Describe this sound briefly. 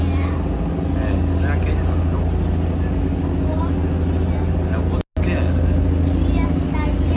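A riverboat's engine drone heard on board while under way.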